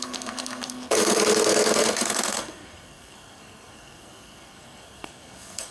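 Canon X-710 colour plotter (an ALPS pen-plotter mechanism) drawing lines: about a second of rapid ticking, then a loud, fast mechanical rattle of the stepper-driven pen and paper movement for about a second and a half that stops abruptly. A single sharp click comes near the end.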